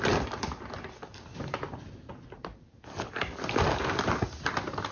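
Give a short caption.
Paper rice sack crinkling and rustling as a cat moves about inside it, in two spells.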